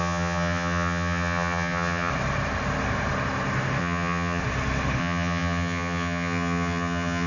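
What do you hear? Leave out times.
Diesel multiple unit's engine running steadily as the railcar pulls away and fades.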